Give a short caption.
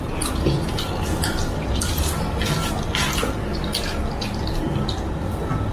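Eating by hand from steel plates: fingers squishing and mixing rice with fish curry, and the small wet clicks and smacks of chewing, scattered irregularly.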